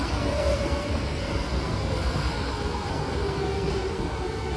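Osaka Metro Yotsubashi Line subway car running, heard from inside: a steady low rumble with a faint whine that slowly falls in pitch.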